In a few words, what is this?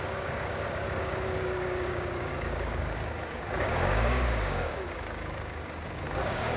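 diesel engine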